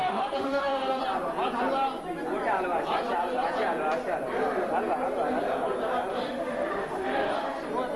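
Many people talking at once: a crowd's overlapping chatter, with no single voice standing out, echoing in a hall-like room.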